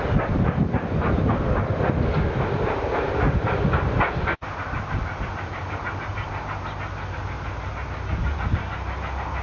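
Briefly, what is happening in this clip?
Steam locomotive 3801 working, its exhaust beating in a fast, even rhythm with hissing steam.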